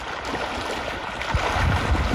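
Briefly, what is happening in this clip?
African elephant swimming and rolling in a river, with water churning and splashing around it and wind gusting on the microphone.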